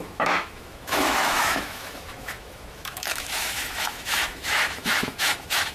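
Gloved hand packing and pressing wet crushed-pumice and Portland cement mix into a mould, gritty crunching and scraping: a longer scrape early on, then a run of short crunches about three a second.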